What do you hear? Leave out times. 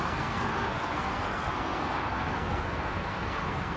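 Boeing 747 freighter's four jet engines heard at a distance on the runway: a steady, even jet noise with a low rumble beneath it, holding one level throughout.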